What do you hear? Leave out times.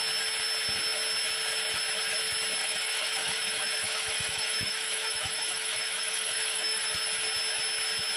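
Electric hand angle grinder running steadily as a homemade corn mill, its dull ceramic-cutting disc grinding dried corn kernels into meal. A steady high whine over a gritty rasp, with many irregular small ticks.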